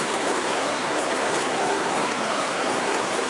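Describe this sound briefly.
Gentle rain falling steadily: an even hiss with many small, sharp drop ticks scattered through it.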